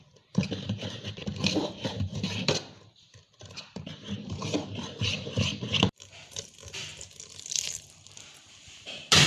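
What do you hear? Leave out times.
A metal spoon stirring thick rice-and-urad-dal batter in a steel vessel, with irregular clinks and scrapes against the sides and a few short pauses.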